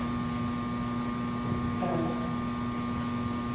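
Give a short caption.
Steady electrical hum, with a few faint short knocks.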